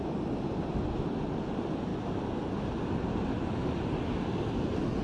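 Steady rush of ocean surf and wind buffeting the microphone, with no distinct events.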